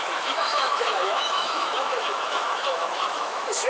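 Seagulls calling faintly in the background, short squabbling calls scattered over a steady murmur of city noise.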